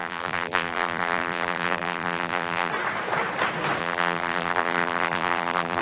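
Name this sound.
applause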